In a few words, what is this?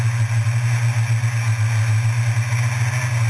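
drone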